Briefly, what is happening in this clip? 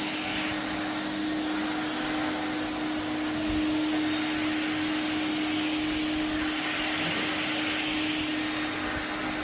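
Drum-type wet-and-dry vacuum cleaner running steadily, its hose and floor nozzle drawn over carpet tiles.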